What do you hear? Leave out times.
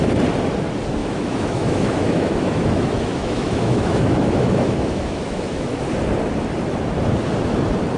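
Sea waves breaking and washing up the shore.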